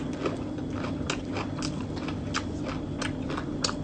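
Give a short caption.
Close-up eating sounds: a mouthful of fresh herb leaves and grilled wagyu beef rolled in lá lốt (wild betel) leaves being chewed and crunched.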